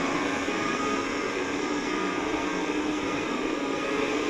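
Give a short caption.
Robot vacuum cleaner running: a steady motor whir with faint tones that drift slightly in pitch.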